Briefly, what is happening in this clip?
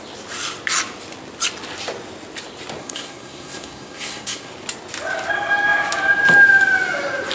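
Roosters crowing.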